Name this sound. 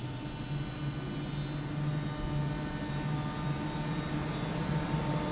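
electric locomotive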